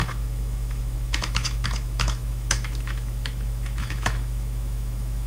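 Computer keyboard keys being typed in short runs of clicks, which stop about four seconds in. A steady low electrical hum runs underneath.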